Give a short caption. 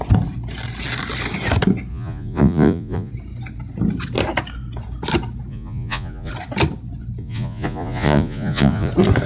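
Cardboard packaging being pulled open by hand: flaps and an inner box sliding and scraping, with irregular taps and rustles.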